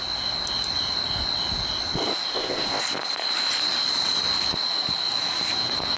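Night insects, crickets, trilling in one steady high tone, with a second insect chirping about three times a second just below it. A few faint clicks a little past halfway through.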